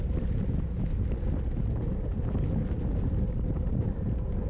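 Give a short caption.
Steady rush of wind on the microphone with tyre and frame rattle from a mountain bike ridden at race speed.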